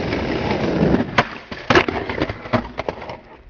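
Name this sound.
skateboard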